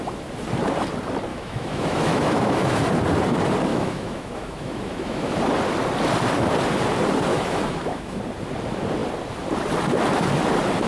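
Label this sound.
ocean waves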